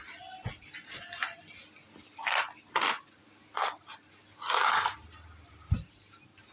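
Cloth rustling in several short swishes as fabric pieces are handled and moved on a table, the longest about four and a half seconds in, with a couple of soft knocks.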